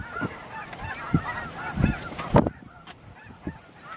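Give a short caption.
A big flock of snow geese calling.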